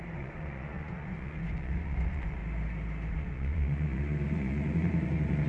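The 6.0-litre fuel-injected LS-family V8 of a 1967 Camaro runs steadily at low revs through a right turn. About four seconds in it gets louder and rises slightly in pitch as the car picks up speed.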